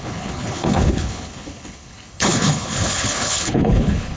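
Choppy lake water knocking against a camera at the waterline: two dull thuds about three seconds apart, the second louder, with a burst of rushing noise between them that starts and stops abruptly.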